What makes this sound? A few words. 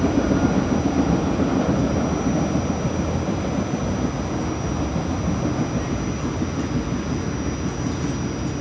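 light rail train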